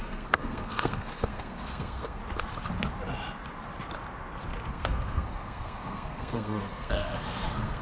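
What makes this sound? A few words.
door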